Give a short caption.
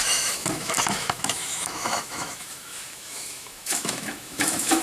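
Cardboard boxes being handled.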